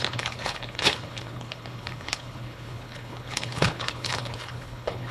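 Scattered light clicks and crinkling rustles of things being handled, over a steady low hum.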